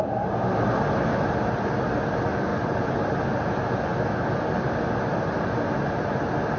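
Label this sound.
extraction fan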